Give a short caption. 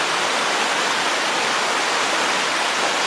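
Fast mountain stream water rushing over rocks in a steady, even roar.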